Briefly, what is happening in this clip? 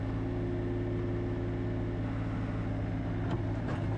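2016 Bobcat S450 skid steer loader's 49 hp Tier 4 diesel engine running steadily at working speed as the machine drives and works its bucket.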